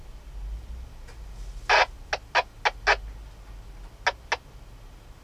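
Jeep Wrangler TJ engine running with a steady low rumble under a series of sharp cracks and knocks. Five come in quick succession about two seconds in, then two quick pairs later on.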